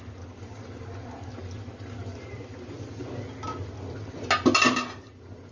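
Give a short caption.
A spatula stirring chicken and turnip chunks in a thick spiced gravy in an aluminium pot, scraping and knocking against the pot, while the masala fries.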